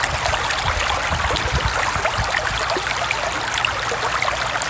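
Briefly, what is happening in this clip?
Steady trickling and bubbling of water circulating in a home aquarium, a continuous fine crackle of small splashes.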